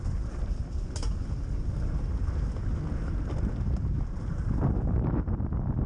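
Wind buffeting the microphone of a rider on a near-silent electric moped, a steady low rumble. A single sharp knock about a second in.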